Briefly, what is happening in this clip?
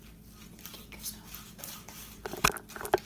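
Metal spoon stirring macaroni and cheese mixed with crushed Doritos in a small cup, with faint crunching and scraping clicks.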